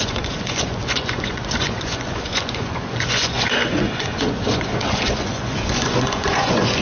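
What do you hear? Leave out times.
Irregular small clicks, taps and scrapes of a long wrench being fitted to and levered on the drive-belt tensioner as a serpentine belt is worked onto the pulleys.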